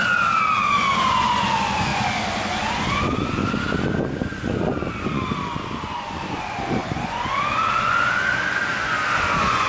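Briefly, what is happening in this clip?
Fire engine's diesel engine pulling away and running under load.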